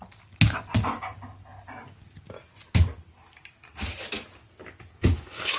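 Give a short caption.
German Shepherd panting and moving about right next to the microphone, broken by a few sudden knocks.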